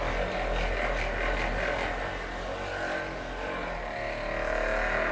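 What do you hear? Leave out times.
Percussive massage gun running, its head hammering rapidly and steadily against the sole of a foot.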